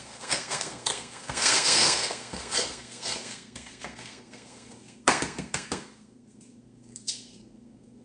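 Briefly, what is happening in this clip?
A large cardboard case of eggs being set down and opened on a kitchen counter: knocks and rustling cardboard.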